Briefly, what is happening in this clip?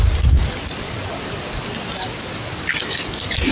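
Clear plastic grafting strip crinkling as it is handled and pulled from its roll: a few light clicks.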